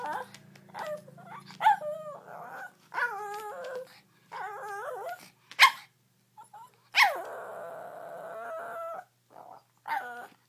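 Shih Tzu vocalizing in a string of short whining, howl-like calls that bend up and down in pitch, broken by a few sharp yips, the loudest about five and a half seconds in. She is 'calling' in answer to being told to call her mistress.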